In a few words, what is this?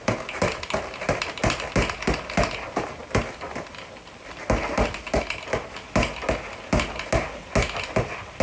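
punching ball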